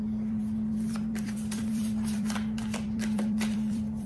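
Tarot cards being shuffled by hand: a run of soft, irregular card clicks and slides, over a steady low hum.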